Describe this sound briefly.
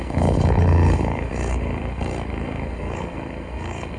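Orange tabby kitten purring steadily right at the microphone.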